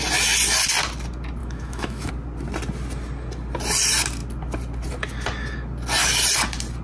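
Freshly sharpened Victorinox Spartan pocket-knife blade slicing through a post-it note: three short cutting strokes a couple of seconds apart as it carves curves in the paper. This is a cut test of the new edge, and the clean curved cuts show a consistently sharp blade.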